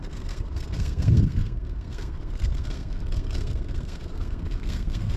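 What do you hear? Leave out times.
Bicycle riding over a wooden boardwalk: steady tyre noise with frequent irregular clicks and rattles.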